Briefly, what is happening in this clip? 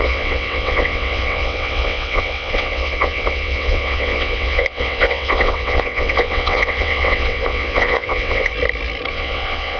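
Mountain bike ridden fast over a dirt singletrack, heard from a GoPro on the handlebar: steady wind and rolling rumble with frequent clicks and knocks as the bike rattles over bumps.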